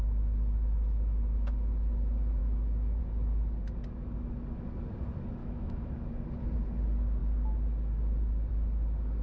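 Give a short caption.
Scania R500 truck heard from inside the cab at cruising speed on a motorway: steady engine drone with road and tyre rumble.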